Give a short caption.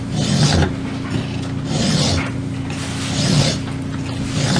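Hand file rasping across a mild steel pommel, cutting decorative grooves.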